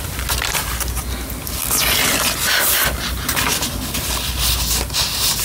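Paper being cut by hand: faint, short scratching cuts, a few louder strokes about two and a half seconds in.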